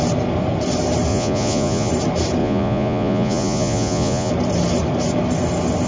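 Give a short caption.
Steady hiss with a faint low hum from a 1976 Zenith Chromacolor TV chassis switched on with its high-voltage section running, the flyback energised with its output disconnected from the tripler.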